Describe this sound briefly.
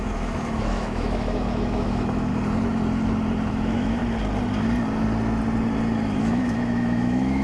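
Triumph Tiger 800's three-cylinder engine pulling under way, its pitch holding steady for stretches and stepping down at gear changes.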